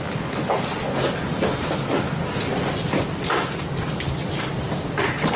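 A few light, scattered knocks and clicks over a low, steady room hum.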